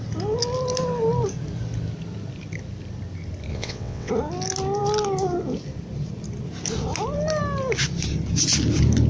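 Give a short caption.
Cats meowing again and again, about eight short calls that rise and fall in pitch.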